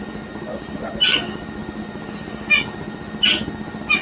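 Three short, faint, high-pitched animal calls over quiet room tone: one about a second in, then two close together near the end.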